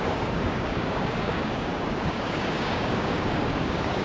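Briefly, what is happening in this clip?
Small surf waves washing up a sandy beach in a steady rush, with wind buffeting the microphone.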